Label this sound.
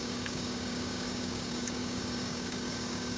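machine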